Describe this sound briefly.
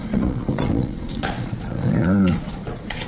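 Small knife cutting and fingers tearing at the plastic shrink-band safety seal on a hot sauce bottle's neck: a scatter of sharp clicks, snaps and crinkles from the plastic as the band is worked loose.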